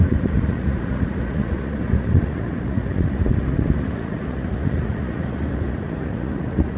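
Wind buffeting the microphone of an Insta360 Ace Pro action camera: an uneven low rumble of gusts, stronger in the first half, which the camera does not suppress.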